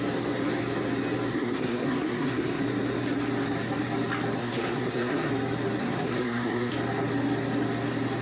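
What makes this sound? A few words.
coating pan motor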